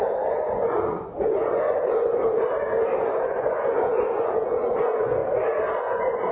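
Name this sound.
dogs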